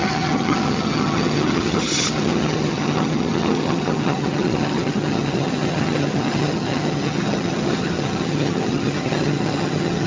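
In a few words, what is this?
freight train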